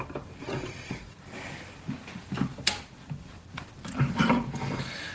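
A few faint metal clicks and knocks, the loudest about three seconds in, as a bolt is repositioned in a bench vise.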